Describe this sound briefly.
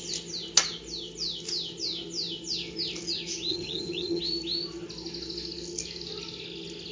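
A small songbird chirping.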